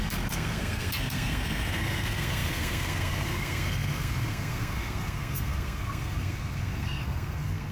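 Steady low rumble of a motor-vehicle engine running, with a few sharp clicks in the first second and again about a second in, and a faint short chirp about seven seconds in.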